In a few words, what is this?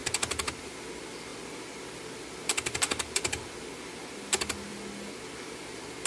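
remote control buttons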